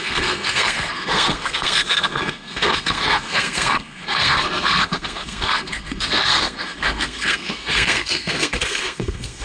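Irregular scraping and knocking as a plastic oil drain bowl is shuffled across a garage floor into place under a motorcycle's engine.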